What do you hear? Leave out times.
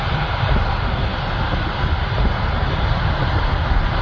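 John Deere 8R tractor running under load as its J&M grain cart's auger unloads shelled corn into a semi grain trailer: a steady low rumble with a hiss over it.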